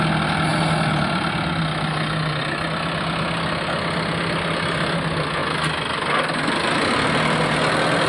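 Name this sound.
tractor engine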